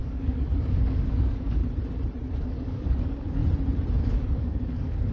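Blizzard wind gusting hard against the microphone: a loud, rough low rumble that rises and falls, with the hiss of blowing snow above it.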